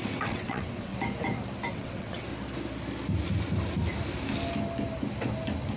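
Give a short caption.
Workshop clatter from shoe-making handwork: many irregular clicks and knocks.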